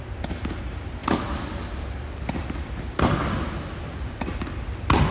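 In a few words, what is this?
tennis racket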